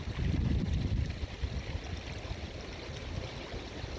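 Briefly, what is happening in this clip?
Muddy rainwater running and trickling through a flooded roadside ditch after heavy rain. Wind gusts buffet the microphone several times.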